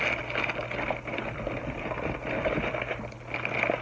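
Clear plastic packaging crinkling and rustling irregularly as packaged craft kits are handled and shuffled, over a faint low steady hum.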